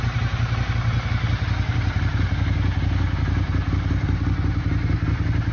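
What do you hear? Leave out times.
2012 Ducati Multistrada 1200's Testastretta L-twin engine idling steadily.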